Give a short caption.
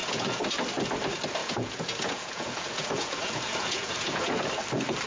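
Hailstones pelting gravel ground during a severe hailstorm: a dense, steady clatter of countless small sharp impacts.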